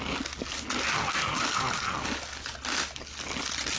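Foil wrappers crinkling and rustling as they are peeled off Cutetitos toys, an uneven run of crackles that thickens about half a second in.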